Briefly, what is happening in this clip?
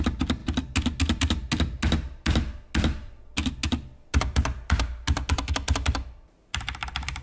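Typing on a Corsair K70 RGB PRO mechanical keyboard with Cherry MX Speed Silver switches: fast, continuous key clacking that pauses briefly a few times.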